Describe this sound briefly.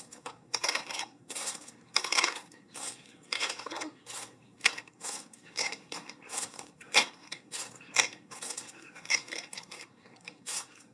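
Bamboo chopsticks clattering as handfuls are dropped and packed upright into a clear plastic cylinder: a quick, irregular run of light wooden clicks and knocks, with sticks rattling against each other and the tube wall.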